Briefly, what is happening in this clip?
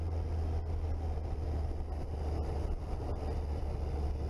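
Triumph Speed Triple's three-cylinder engine running steadily while the motorcycle is ridden at road speed, largely covered by a loud, steady rush of wind on the onboard camera microphone.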